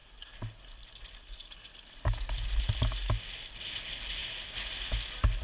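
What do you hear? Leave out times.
Mountain bike riding fast down a dirt trail, heard from a helmet-mounted action camera.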